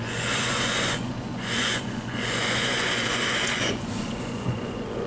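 Air hissing through a rebuildable dripping atomizer on a vape as it is drawn on: a pull of about a second, a short puff, then a longer pull of about a second and a half that ends with a sharp click.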